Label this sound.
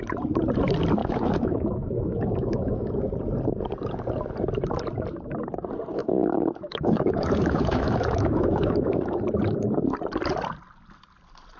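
bubbles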